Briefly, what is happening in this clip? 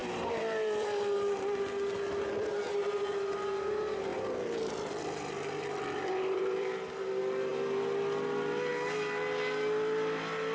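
Historic Formula 1 racing cars driving past one after another, their engines revving high. The pitch falls and climbs again and again as the drivers brake, change gear and accelerate.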